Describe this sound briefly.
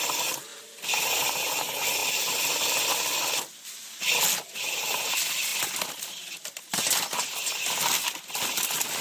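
A small wheeled soccer robot driving about, picked up by a microphone mounted on it: its drive motors give a steady whine while its perforated aluminium chassis rattles and scrapes, with frequent short clatters and dropouts.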